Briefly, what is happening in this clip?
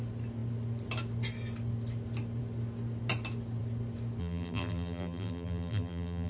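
Spoon and fork clinking against dishes while eating.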